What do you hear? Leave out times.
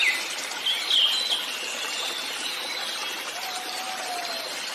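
Birds chirping and calling over a steady running stream.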